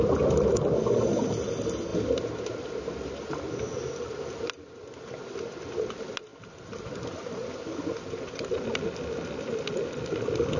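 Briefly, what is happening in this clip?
Scuba diver breathing through a regulator underwater.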